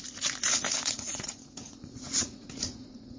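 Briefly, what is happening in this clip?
Foil booster pack wrapper being torn open and crinkled.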